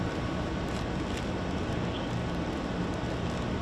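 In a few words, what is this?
outdoor ambience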